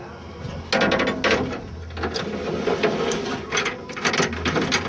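Manual window crank and regulator in a Chevrolet Monte Carlo SS door being wound, the door glass moving in its channel. About a second in, a run of gear clicks and scrapes starts.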